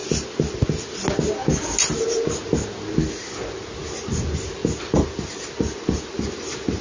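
Felt-tip marker writing on a whiteboard: a faint, irregular run of short strokes and taps of the tip against the board.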